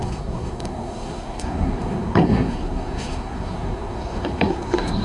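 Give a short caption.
Wooden track pieces and plastic building blocks of a marble run being handled and fitted together, giving scattered knocks and clicks, while small birds chirp in the background.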